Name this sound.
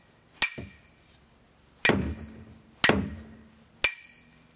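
axe head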